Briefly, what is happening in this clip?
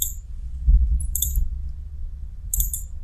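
Computer mouse buttons clicking a handful of times, some in quick pairs, while objects are selected in a CAD program.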